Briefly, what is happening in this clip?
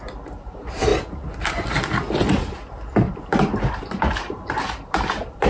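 A metal fork scraping and clicking against an aluminium foil food tray: an irregular run of sharp taps and short scrapes as the tray is scraped out.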